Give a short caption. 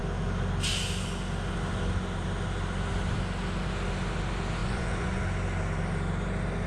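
Utility bucket truck's engine running steadily, a constant low hum.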